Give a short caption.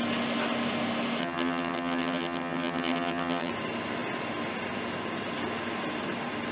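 UH-1Y Venom helicopter's twin turboshaft engines and rotor running steadily, with a constant high turbine whine over the rotor noise.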